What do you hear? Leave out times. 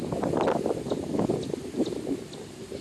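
Passenger train rolling slowly toward the microphone, pushed by its diesel locomotive.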